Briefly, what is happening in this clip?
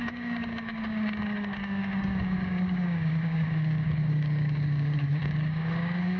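BMW S1000RR inline-four sport bike at speed on track, recorded from a camera on the bike.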